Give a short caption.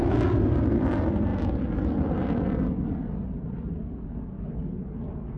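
F-35 fighter jet's F135 turbofan engine roaring past in a display pass.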